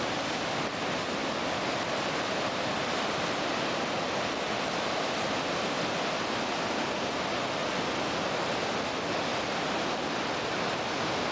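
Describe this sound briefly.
Murchison Falls on the Victoria Nile: white water pouring over and between rock ledges, a loud, steady rushing roar that never lets up.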